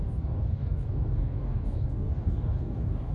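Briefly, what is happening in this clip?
Steady low rumble of a car driving in traffic, heard from inside the cabin: road and engine noise.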